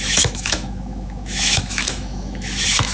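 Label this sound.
trading cards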